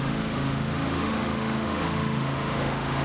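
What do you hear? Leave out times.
John Deere riding lawn tractor's engine running steadily under way.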